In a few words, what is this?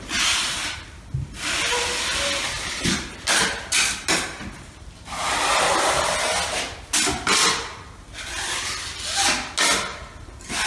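putty knife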